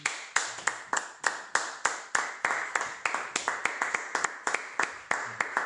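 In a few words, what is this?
clapping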